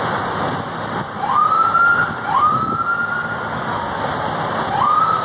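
An emergency-vehicle siren gives three short whoops. Each sweeps quickly up in pitch and then holds, the second one longest. They sound over a steady hum of traffic and wind.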